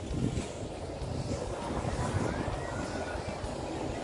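Wind buffeting the camera microphone: a steady low rumble, with faint voices behind it.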